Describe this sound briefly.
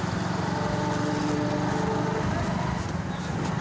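Motorcycle engine running steadily under way, heard from the rider's seat.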